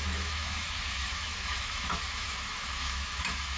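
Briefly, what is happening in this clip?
Cabbage and onions sizzling faintly in a skillet as they are stirred, with scattered sharp clicks of the stirring utensil striking the pan.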